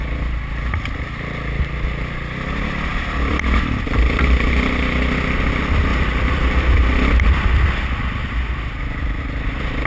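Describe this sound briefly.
KTM 690 Enduro's single-cylinder engine running while the bike rides a rough dirt trail, under a steady rush of noise.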